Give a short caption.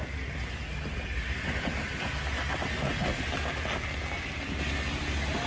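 Jeep Wrangler Rubicon's engine running low and steady as it crawls slowly over rocks.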